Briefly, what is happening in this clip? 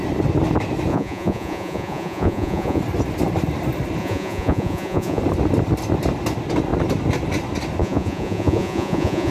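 Two electric multiple-unit (EMU) suburban local trains running side by side at speed, heard from inside one of them. There is a steady rumble of wheels on track, with repeated clicks and clatter from the wheels over rail joints and a constant hum.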